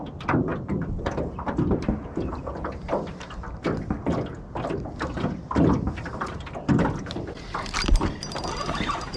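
Irregular knocks and bumps in a small flat-bottomed fishing boat, with two louder thumps about five and a half and seven and a half seconds in.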